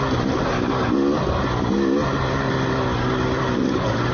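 2020 KTM 300 XC TPI's fuel-injected two-stroke engine running at low revs while the bike is ridden slowly, with short rises and falls in pitch about a second and two seconds in as the throttle is worked.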